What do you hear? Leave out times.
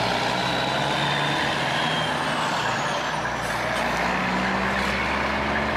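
Large truck engine running steadily, its low note rising and falling in level.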